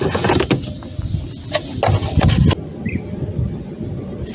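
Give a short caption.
Hard plastic clicking, scraping and knocking as a BMW X5 E53's cabin air filter housing is worked loose, lifted out of the cowl and handled, with irregular sharp knocks throughout.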